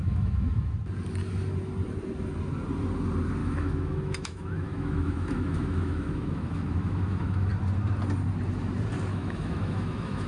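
A passenger train coach running on the rails, heard from inside the car: a steady low rumble with a couple of sharp clicks about four seconds in.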